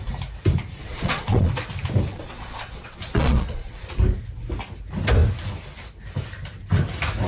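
Footsteps and soft knocks of shoes as sneakers are stepped out of and slippers put on, with a plastic shopping bag rustling.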